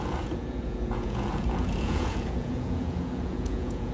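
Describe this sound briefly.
Siruba industrial sewing machine stitching elastic onto a swimsuit edge: a steady motor hum with runs of stitching that start and stop.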